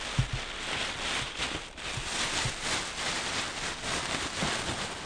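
A thin plastic bag rustling and crinkling steadily as it is handled and packed, with a few dull knocks about half a second in.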